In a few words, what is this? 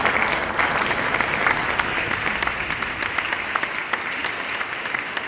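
applause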